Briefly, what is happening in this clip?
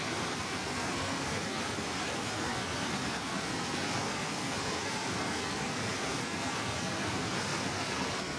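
Fast creek cascading in whitewater over boulders: a steady rush of water.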